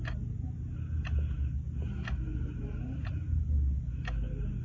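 A clock ticking steadily, about one tick a second, in a quiet room.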